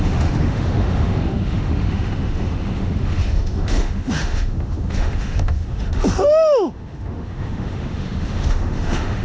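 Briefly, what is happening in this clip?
Wind buffeting the microphone of a camera on an enduro mountain bike descending a dirt trail at speed, over the rumble of tyres on gravelly dirt and a constant rattle of knocks from the bike over bumps.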